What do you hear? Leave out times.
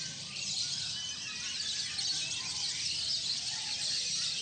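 A dense chorus of many caged songbirds of mixed kinds chirping and singing at once, a steady mass of high chirps and trills.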